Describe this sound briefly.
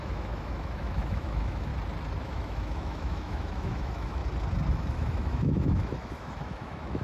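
Wind rumbling on the microphone.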